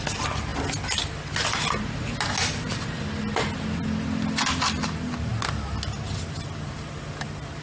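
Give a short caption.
Irregular clicks and light knocks of plastic case panels and metal-cased switching power supply modules being handled and set down on a desk mat.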